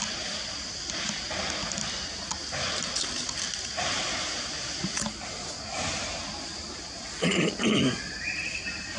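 Tropical forest ambience: a steady high hiss with scattered light clicks, and two loud short bursts close together a little past the middle.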